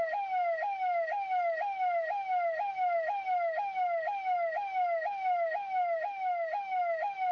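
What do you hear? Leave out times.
Delhi Police car siren, first in a high-low two-tone pattern.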